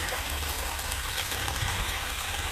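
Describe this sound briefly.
Water trickling and splashing steadily into a small fish pond.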